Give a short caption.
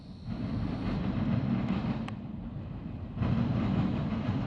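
Freight train autorack cars rolling past.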